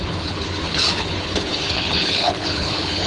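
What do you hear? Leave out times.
A metal spoon stirring and scraping a thick, bubbling mixture of mawa and sugar syrup in a kadhai.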